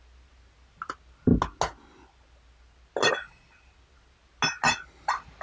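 Glass tea pitcher holding wet tea leaves clinking as it is handled and set down, a string of about eight short, sharp clinks in irregular clusters.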